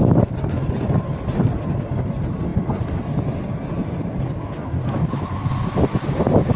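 Motorcycle running along a rough dirt track, with wind buffeting the microphone; a louder rumble in the first half second.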